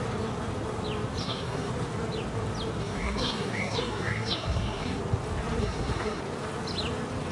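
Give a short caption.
Honeybees humming at the hive entrance: a steady drone of many beating wings.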